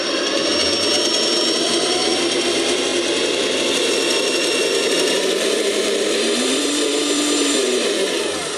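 Cross RC SK2 sound module in a 1/10-scale RC pickup playing a simulated diesel truck engine through small temporary speakers. The engine note rises as the throttle trigger is eased on, holds, then falls back toward idle about eight and a half seconds in. A short steady tone follows near the end.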